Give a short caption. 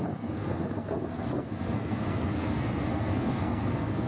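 Steady drone of engine and tyre noise inside the cabin of a car driving at speed on a highway.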